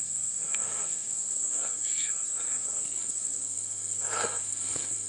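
Late-summer insect chorus in the woods: a continuous high-pitched buzz that holds steady, with faint whispering about half a second in and again near the end.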